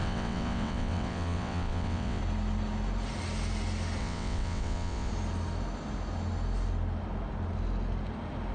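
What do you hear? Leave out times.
Two coupled Class 159 diesel multiple units drawing into a station.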